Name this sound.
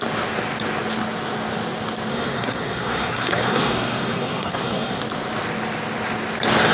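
computer mouse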